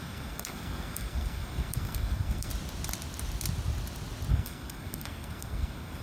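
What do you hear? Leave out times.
Brush-pile fire of dry sticks burning.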